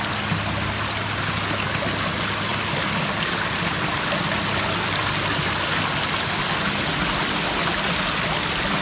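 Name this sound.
water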